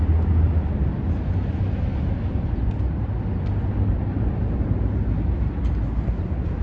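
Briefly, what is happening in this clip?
Steady low rumbling outdoor noise, strongest in the bass, with a few faint ticks.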